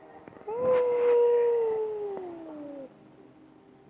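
A single long howl, about two and a half seconds, held level and then sliding down in pitch before it stops.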